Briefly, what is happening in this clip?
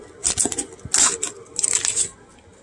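Card mail packaging being opened by hand.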